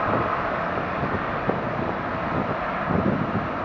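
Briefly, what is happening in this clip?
Airliner engines running with a steady rushing noise, with gusts of wind buffeting the microphone.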